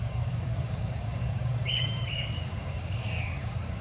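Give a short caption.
Outdoor ambience with a steady low rumble underneath.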